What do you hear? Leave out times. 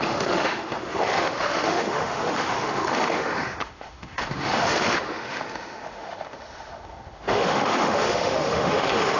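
Skateboard wheels rolling and carving across the concrete of an empty swimming pool, a rough, gritty roll that stops and starts again, with a few sharp clacks of the board hitting the surface.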